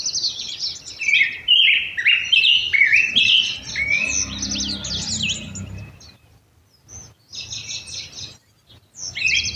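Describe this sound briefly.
A yellow-and-black songbird singing.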